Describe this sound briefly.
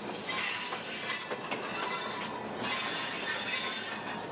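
Locomotive air horn sounding a chord.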